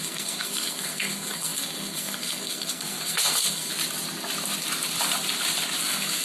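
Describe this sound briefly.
Hands lathering and rubbing a wet Yorkshire terrier's coat in a shower tray: a steady soft wet crackling and squishing, broken by short clicks and knocks.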